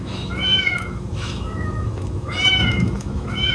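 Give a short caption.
Baby kitten mewing.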